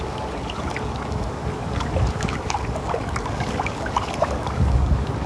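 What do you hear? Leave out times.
Stream flowing.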